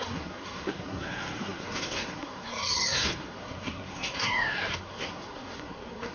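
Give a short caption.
Very young kittens mewing over and over.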